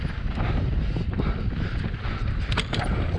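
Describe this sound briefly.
Wind buffeting the microphone of a camera mounted on a fast-descending mountain bike, with tyres running over a dirt trail and scattered sharp clicks and rattles from the bike.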